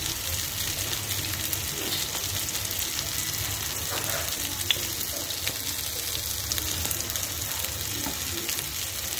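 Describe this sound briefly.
Hot oil sizzling steadily around discs of glutinous rice (xôi chiên) shallow-frying in a pan, with scattered sharp crackles and pops.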